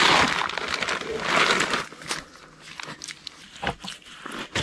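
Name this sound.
rustling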